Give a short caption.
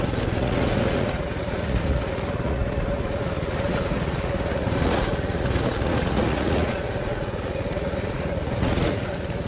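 Baja 200cc motorcycle engine running while the bike is ridden over grass.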